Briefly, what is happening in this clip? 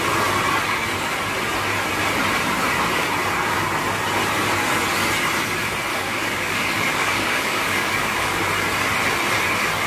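Steam-hauled mountain toy train running: a steady, loud noise from the steam locomotive and the coaches on the track.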